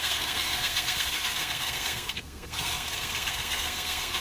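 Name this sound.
gold panning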